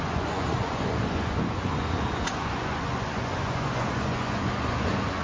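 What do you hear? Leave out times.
Gasoline being pumped through a gas-station dispenser nozzle into a car's tank: a steady rush of flowing fuel and pump hum.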